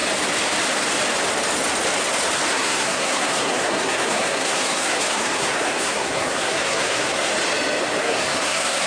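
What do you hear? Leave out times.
Freight cars of a long freight train (autoracks and a tank car) rolling past close by: a loud, steady rumble of steel wheels on the rails.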